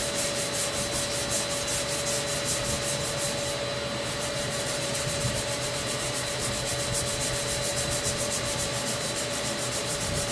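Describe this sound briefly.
Rupes random orbital sander running at an even pitch, its pad grinding body filler smooth on a car panel to prepare it for primer.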